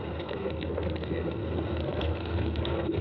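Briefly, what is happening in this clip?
Mountain bike rolling along a track: steady tyre and ride noise with frequent rattling clicks from the bike as it goes over the ground.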